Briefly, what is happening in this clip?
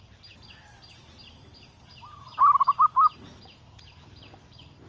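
Female zebra dove calling to attract a male.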